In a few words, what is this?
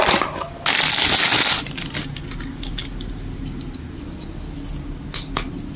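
packaging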